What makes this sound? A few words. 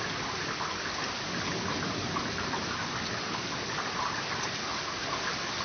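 rain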